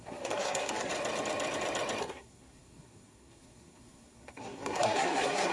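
Electric sewing machine stitching pieced quilt fabric in two runs of about two seconds each, with a short pause between them.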